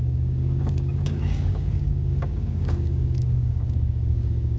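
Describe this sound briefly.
A first-generation Toyota Tundra on studded Nokian Hakkapeliitta tyres, heard from inside the cab while it drives slowly through packed snow. The low drone of engine and tyres rises and falls in pitch several times as the truck speeds up and slows, with scattered clicks and rattles on top.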